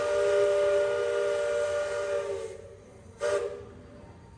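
Steam whistle blowing a long blast of several tones sounding together, which cuts off about three seconds in, followed by a short toot about half a second later.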